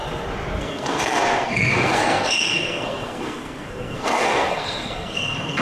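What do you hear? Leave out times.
Squash rally.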